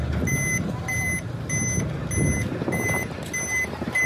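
A vehicle's reversing or travel alarm beeping at a steady high pitch, just under two beeps a second. A low engine rumble underneath drops away about half a second in, and a few knocks follow near the middle.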